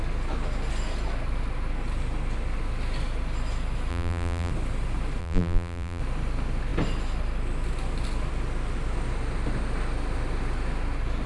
106台灣台北市大安區大學里 - Intersection
Construction noise, Demolition waste transporting bricks, The crowd on the road with the vehicle, Binaural recordings, Sony PCM D50 + Soundman OKM II
Daan District, Taipei City, Taiwan